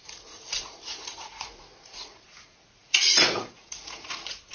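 Knife cutting and scraping through the crisp skin and joints of a roast pheasant on a wooden board: scattered small clicks and scrapes, then one louder scrape about three seconds in.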